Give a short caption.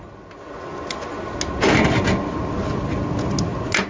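A removed Pontiac Trans Am pop-up headlight motor being handled.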